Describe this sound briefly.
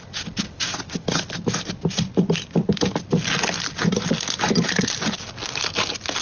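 Hands kneading and squeezing slime close to the microphone: a dense, fast run of small crackles, pops and squelches.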